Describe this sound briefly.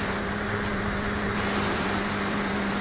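Skywalker 1900 RC plane's electric motor and propeller running at a steady pitch.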